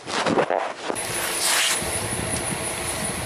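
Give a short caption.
Aerosol carburetor cleaner sprayed in short bursts.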